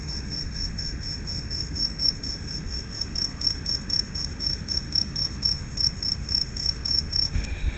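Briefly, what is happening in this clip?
A cricket chirping in a fast, even, high-pitched pulse that keeps on without a break.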